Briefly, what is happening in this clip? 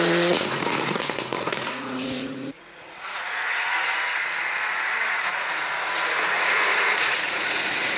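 Abarth 124 Rally car's turbocharged four-cylinder engine revving hard and changing gear as the car drives past on tarmac.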